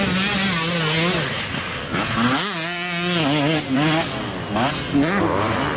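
Enduro motorcycle engines revving on a dirt course, their pitch rising and falling as the riders open and close the throttle and shift gear, with a clear rise and fall about halfway through.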